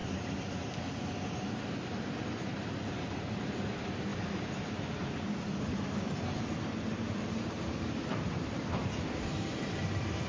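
Steady engine and road noise of a moving bus, heard from inside the passenger cabin, with a few faint clicks near the end.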